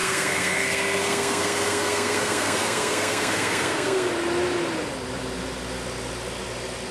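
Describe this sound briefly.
Large coach buses passing on a road.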